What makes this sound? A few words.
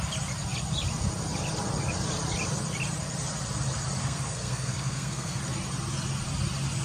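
engine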